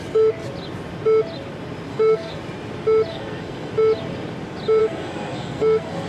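Car's dashboard warning chime repeating at an even pace, a short beep just under once a second, seven times, over a low steady hum.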